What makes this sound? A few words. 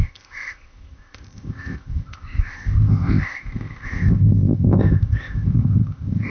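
birds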